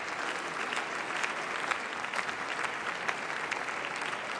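Members of parliament applauding together: steady clapping from many hands that welcomes a guest.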